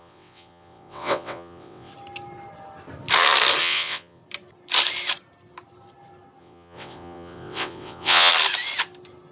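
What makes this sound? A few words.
impact wrench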